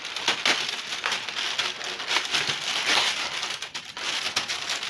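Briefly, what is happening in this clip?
Crinkling and rustling of cardboard and packaging as an advent calendar window is torn open and the treat inside is handled. A few sharp snaps stand out.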